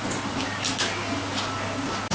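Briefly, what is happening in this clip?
A person chewing a mouthful of chopped raw fish paste with fresh vegetables: wet mouth clicks and smacks come irregularly throughout, over a steady low hum.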